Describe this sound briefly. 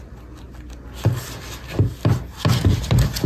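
Red plastic clamshell housing of a BAUER brushless cordless drill being pried and pulled apart by hand.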